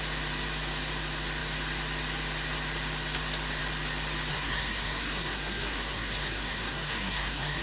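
Steady low hum under an even hiss, with no distinct events: the background noise floor while soldering goes on silently.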